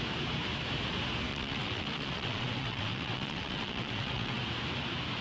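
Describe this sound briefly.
Steady ambience inside an open concrete parking garage: an unbroken hiss with a low, constant hum beneath it and no distinct events.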